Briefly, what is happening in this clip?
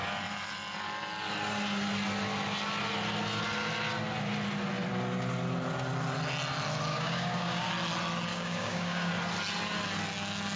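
A pack of Tuner-class race cars running laps on a paved oval, several engines at once rising and falling in pitch as the cars go through the turns and past.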